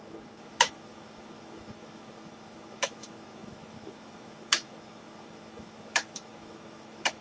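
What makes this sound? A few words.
computer mouse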